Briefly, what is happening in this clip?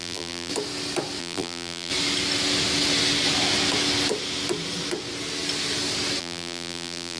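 Soft-faced mallet tapping repeatedly on a lathe's three-jaw hydraulic chuck: irregular sharp knocks, some in quick pairs, over a steady machine hiss and a low hum.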